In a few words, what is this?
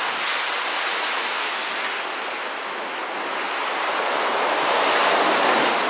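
waves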